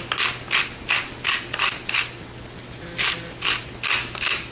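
Hand-twisted pepper mill grinding black peppercorns: a run of short crunching, grating strokes, about two to three a second, with a brief pause about halfway before the twisting starts again.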